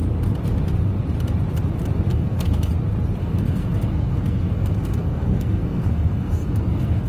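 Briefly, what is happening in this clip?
Steady cabin noise of an Airbus A320ceo on approach to land, heard from a window seat over the wing: a deep, even rumble of engines and airflow with a faint steady tone above it.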